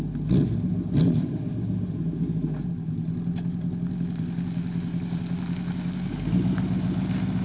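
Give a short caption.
4.6 litre Rover V8 in a Rover P6B running at low revs with a few sharp clicks.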